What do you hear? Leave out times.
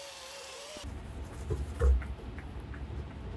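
Small handheld power tool running steadily with a slightly wavering whine, working scratches out of a plastic motorcycle fairing panel.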